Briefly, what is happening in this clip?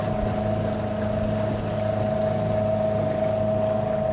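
Newport NT300 electric outboard motor running at top speed with a steady whine and a low hum, over the wash of water along a small aluminum boat's hull.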